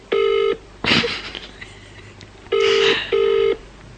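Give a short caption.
British double ring-back tone of an outgoing phone call, ringing unanswered.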